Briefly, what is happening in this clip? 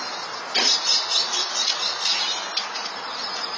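Outdoor ambience through a security camera's microphone: a steady faint hiss broken by short, sharp chirps and clicks.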